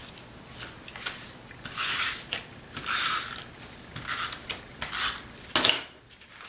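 Cardstock being handled on a cutting mat: paper sliding and rustling in two brief swishes, then a few light clicks and taps as the piece is set down and pressed onto the page.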